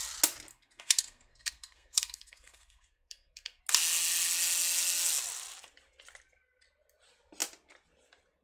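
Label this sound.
electric screwdriver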